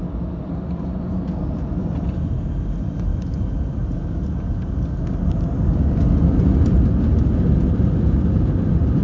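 Airbus A321 jet engines heard from inside the cabin over the wing: a steady rumble that grows louder about four and a half to five and a half seconds in as the engines spool up for the takeoff roll.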